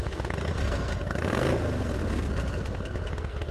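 A 2002 Harley-Davidson Fat Boy's carbureted Twin Cam 88 V-twin idles just after starting right up. The engine speed rises and falls once about one and a half seconds in.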